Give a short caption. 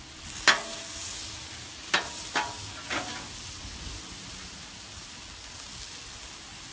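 Bite-size chicken pieces sizzling on a Blackstone flat-top griddle, a steady hiss throughout.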